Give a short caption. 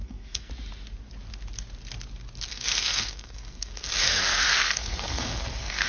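Hands squeezing and crushing a block of dry, pressed grated soap, giving crisp crackling and crunching. Light crackles come first.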